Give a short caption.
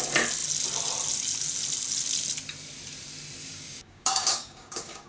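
Kitchen tap running into a stainless steel bowl in the sink, with the bowl knocking and ringing a few times as it is handled.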